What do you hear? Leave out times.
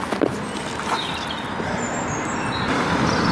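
A wooden square being handled against a tree trunk.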